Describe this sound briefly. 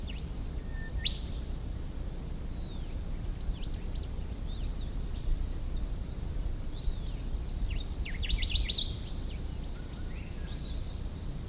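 Small birds giving scattered short chirps and calls over a steady low background noise.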